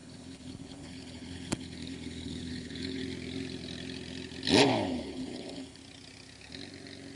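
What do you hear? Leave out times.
1974 Honda CB750 chopper's air-cooled inline-four engine running, with a few blips of the throttle.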